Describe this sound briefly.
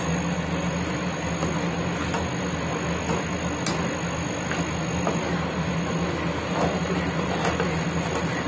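A pot of thick dal bisibelebath boiling on a stove: a steady low hum under scattered sharp clicks and pops.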